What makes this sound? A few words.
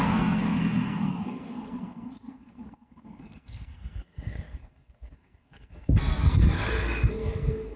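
car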